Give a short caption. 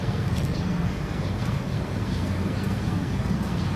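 Outdoor ambience: a steady low hum under scattered short, sharp, high ticks.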